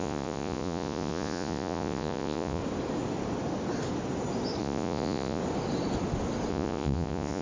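Outdoor ambience: a steady rushing noise with faint, brief high chirps scattered through it, and a short dull thump about seven seconds in.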